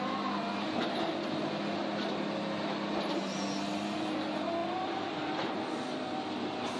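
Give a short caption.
Rotary bored-pile drilling rig working: its diesel engine and hydraulic drive run steadily, with a whine that rises and falls in pitch.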